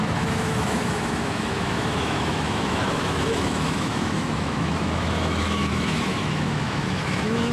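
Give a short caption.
Road traffic on a busy city road: cars, buses and motorbikes passing in a steady rush.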